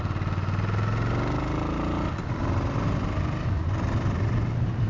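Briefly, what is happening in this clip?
Suzuki S40 Boulevard's 650 cc single-cylinder engine running under way, heard from the rider's seat.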